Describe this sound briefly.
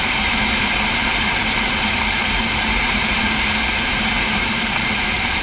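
Steady rush of air streaming over a glider's canopy in flight, heard from inside the cockpit.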